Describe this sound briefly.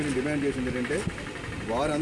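A man talking in the open air, over the steady hum of a running engine.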